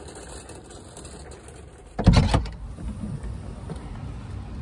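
Steady low rumble of a car, then a sudden loud clunk and short rattle about two seconds in, made while loading supplies at the car's open rear.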